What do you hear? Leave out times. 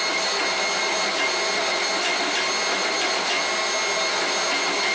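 Gas forge running with a steady rushing hiss.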